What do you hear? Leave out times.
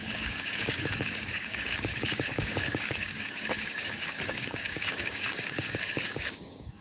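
Baitcasting fishing reel being cranked to retrieve line: a steady whirring with light clicks and rod-handling knocks.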